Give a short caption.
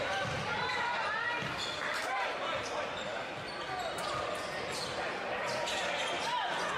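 A basketball bouncing on a hardwood gym floor during live play, with scattered voices of players and spectators.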